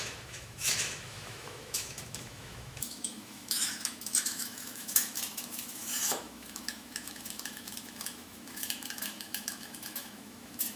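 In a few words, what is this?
tape measure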